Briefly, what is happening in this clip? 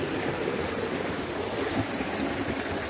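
Shallow rocky stream rushing and splashing steadily, with a couple of brief knocks.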